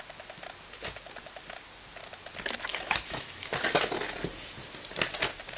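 Rabbits crunching a dry snack: quick runs of small chewing ticks. From about three to five and a half seconds in, louder rustling and scuffling over the chewing.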